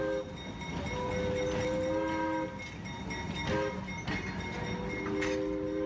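Diesel locomotive's three-chime air horn sounding three blasts, the first two long and the last shorter, over the rumble of the train rolling slowly past. A few sharp metallic clanks from the cars come in between, the loudest about three and a half seconds in.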